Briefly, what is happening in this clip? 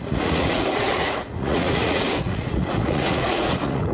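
Loud rushing wind noise on the camera's microphone, mixed with the scrape of a snowboard or skis on man-made snow during a downhill run, and the roar of a snowmaking fan gun spraying snow. The noise dips briefly and irregularly.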